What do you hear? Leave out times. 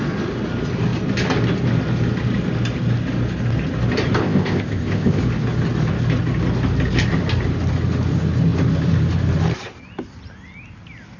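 Race car engines running loud and steady, with scattered clicks and knocks.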